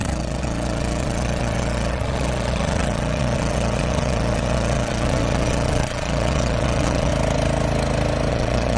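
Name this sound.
lawn mower engine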